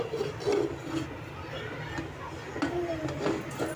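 Aluminium pressure cooker lid being fitted and closed onto the pot: a sharp metal clink at the start, then lighter knocks and scrapes with short metallic ringing, picking up again near the end.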